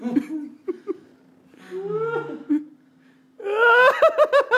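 A man's helpless fit of laughter he cannot stop: breathy giggles and gasps in broken bursts, then about three and a half seconds in a loud, high-pitched run of rapid ha-ha-ha pulses.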